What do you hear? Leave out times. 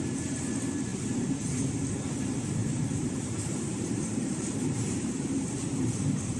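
A long Belgian SNCB double-deck passenger train rolling past along the platform: a steady rumble of wheels and running gear that slowly grows louder, with a thin high whine that comes and goes over the first two-thirds.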